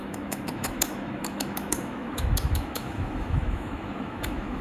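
A handheld phone being handled and moved: a run of small irregular clicks, several a second, with a low rumble of handling noise about halfway through.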